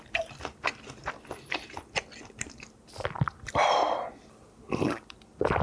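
Close-miked chewing of a mouthful of rice: many small wet clicks and smacks from the mouth, with a louder noisy burst about three and a half seconds in.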